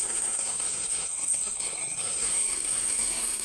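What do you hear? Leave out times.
Canal express boat under way at speed: its engine running loud and steady under the rush of water churning alongside the hull, with a thin, steady high whine over it.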